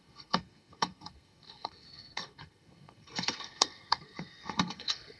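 Small clicks and scraping of an iFixit tool levering a CR2032 coin cell out of its motherboard holder. A few scattered clicks come first, then a busier run of scraping and clicking about three seconds in.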